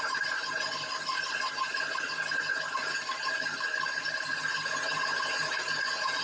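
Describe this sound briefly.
KitchenAid stand mixer running steadily at medium speed, its motor giving an even whine as the flat beater creams butter and cream cheese in the steel bowl.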